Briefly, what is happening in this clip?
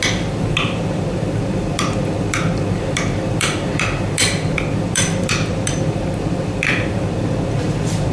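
A metal teaspoon stirring yogurt dressing in a glass gravy boat, clinking against the glass at irregular moments, sometimes in quick runs of clinks, over a steady low hum.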